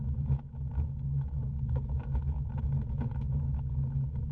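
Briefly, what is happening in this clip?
DG505MB motorglider's pylon-mounted engine and propeller running steadily.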